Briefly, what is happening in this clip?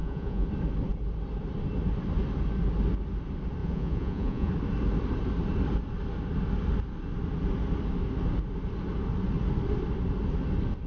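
Freight cars rolling past on steel wheels: a steady low rumble and rattle from wheels on rail, with an occasional faint knock.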